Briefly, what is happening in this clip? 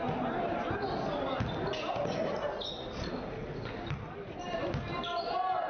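Basketball game sounds in a gym: the ball bouncing on the hardwood floor over steady, indistinct crowd chatter, echoing in the large hall.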